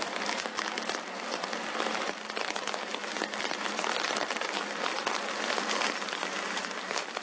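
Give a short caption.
Steady rain, with a dense, irregular patter of individual raindrop hits.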